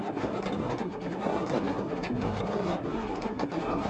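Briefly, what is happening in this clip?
Seismic sonification: earthquake recordings of seven years of Sumatra seismicity sped up into audible sound, heard as a dense crackle of countless small clicks over a continuous rumble.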